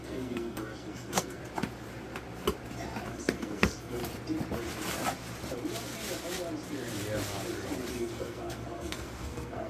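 Small cardboard box being opened and handled by hand: a few sharp clicks and knocks from the flaps in the first four seconds, then the rustle of a plastic-wrapped part being lifted out.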